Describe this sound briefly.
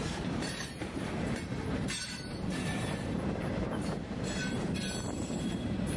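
Freight cars rolling past close by, their steel wheels clattering over the rails.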